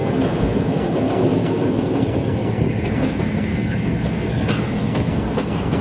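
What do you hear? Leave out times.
Passenger train running along the track, heard from an open carriage window: a steady rumble of wheels on rail with clickety-clack.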